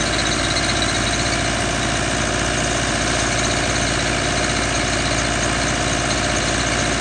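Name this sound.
wood chipper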